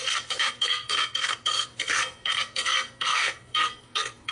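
Wooden pestle scraping curry paste out of a mortar in quick repeated strokes, about four a second.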